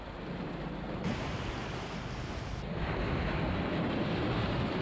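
Sea waves washing and breaking against rocks at the shoreline, growing louder about three seconds in, with wind buffeting the microphone.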